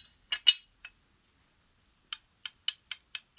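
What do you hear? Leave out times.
Metal clinks as a steel mower blade is set onto a cone-type blade balancer.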